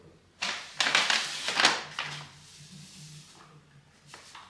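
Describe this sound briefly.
Kitchen handling sounds while a yeast dough is mixed in a bowl.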